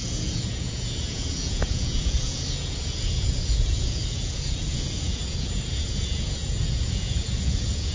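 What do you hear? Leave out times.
Summer-night insect chorus, mainly crickets, a steady high-pitched trilling over a low rumble.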